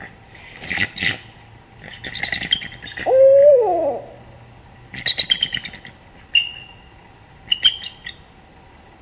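Bald eagles giving high, rapid, chattering alarm calls in several short bursts, just after an owl strike at the nest. About three seconds in comes a louder, lower cry that rises sharply and then falls away.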